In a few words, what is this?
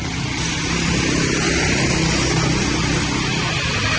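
engine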